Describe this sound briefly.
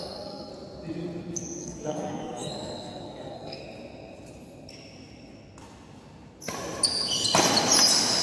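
Sneakers squeaking on an indoor badminton court, with sharp racket hits on the shuttlecock, echoing in a large hall.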